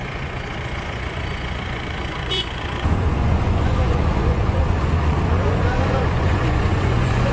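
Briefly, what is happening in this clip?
Tata Starbus bus engine running with a steady low drone as the bus drives past, with people's voices.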